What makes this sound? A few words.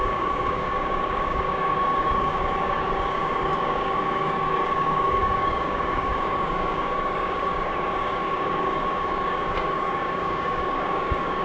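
jig borer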